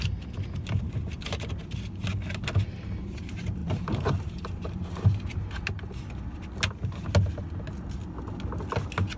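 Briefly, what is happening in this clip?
Hard plastic clicking and rattling as a replacement power master window switch is pressed and snapped into its plastic door-panel bezel. Many short, sharp clicks come at irregular moments over a low steady hum.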